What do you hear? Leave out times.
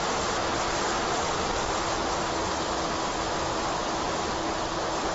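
Electric motor and pusher propeller of a Multiplex FunJet Ultra RC model plane whining steadily in flight, heard from its onboard camera under heavy wind rush.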